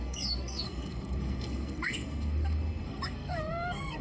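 Young macaque giving high, quavering whimper calls: a short rising squeak about two seconds in, then another squeak and a run of wavering calls near the end.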